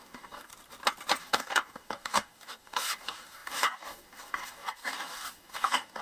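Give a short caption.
Aluminum support stick of a GSI Outdoors Macro roll-up table being pushed through the holes in its aluminum slats, with irregular metallic clinks and scrapes as it catches on the slats.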